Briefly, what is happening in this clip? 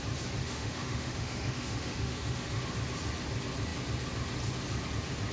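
Diesel locomotive engine running with a steady low, throbbing rumble.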